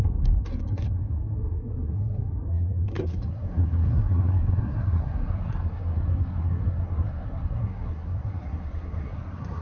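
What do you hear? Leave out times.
Car cabin noise while driving: a steady low rumble of engine and tyres on the road.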